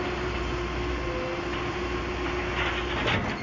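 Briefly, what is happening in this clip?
Cat 314E tracked excavator running steadily at work.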